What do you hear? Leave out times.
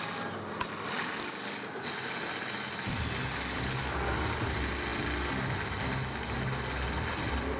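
Demolition derby car engines running and revving.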